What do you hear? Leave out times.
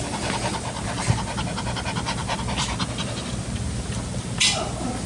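A small dog panting faintly.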